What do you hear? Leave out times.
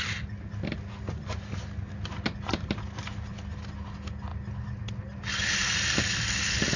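Small electric motor spinning a homemade pen-tube drive shaft that turns an RC truck axle and its wheels. It runs briefly.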